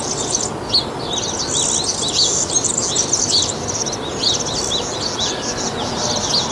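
Many small birds chirping, a dense run of short high chirps, over a faint steady city hum.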